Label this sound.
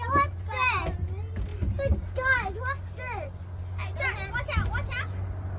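children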